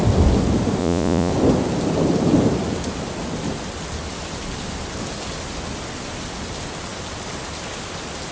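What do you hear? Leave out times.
Steady rain with rolling thunder. Several rumbles come through the rain.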